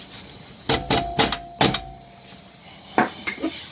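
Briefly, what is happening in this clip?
Sharp clicks, taps and scrapes of a flat screwdriver prying the vulcanized-on top off a Subaru EA82 bimetallic cold-start air bypass valve. The clicks are scattered.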